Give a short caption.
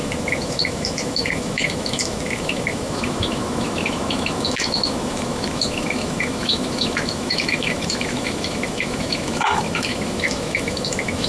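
Freshly poured coffee draining through the paper filter of a Hario glass pour-over dripper into the server below, heard as faint, scattered drips and small pops from the wet coffee bed.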